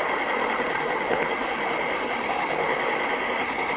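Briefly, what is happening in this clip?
OO gauge model train running on its track: a steady small-motor and gear whir with a fine rattle of wheels on the rails, heard from on board the train.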